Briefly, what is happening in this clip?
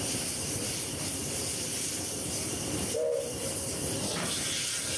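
Steam locomotive pulling away: a hiss of steam.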